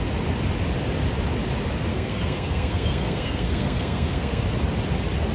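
Waterfall: falling water rushing steadily, a dense even roar strongest in the low range.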